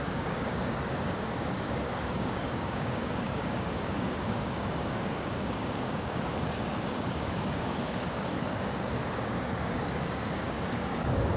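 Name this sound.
stream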